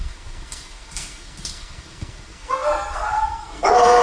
Boone, NC, USA - Rainy Day Living
Rainy day, wind, dogs, water, footsteps. Zoom Recorder